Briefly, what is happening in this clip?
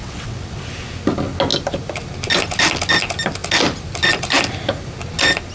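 Cordless drill-driver fastening screws into a metal soundbar mounting bracket.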